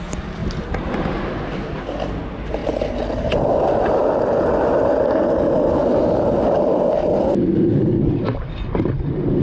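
Skateboard wheels rolling on rough asphalt, the rolling noise building up and running loud for several seconds. Near the end come a few sharp clacks as the board is popped and hits the manual pad.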